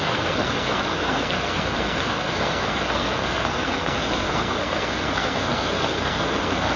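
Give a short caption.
Small stream running with a steady babble of flowing water that holds at an even level throughout.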